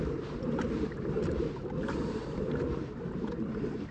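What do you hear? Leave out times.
Fishing kayak on the water.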